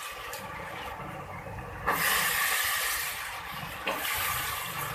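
Wet chopped vegetables (potato, cauliflower, capsicum, peas) landing in hot spiced oil in a pressure cooker, sizzling, with fresh hissing surges about two seconds in and again about four seconds in as more goes in.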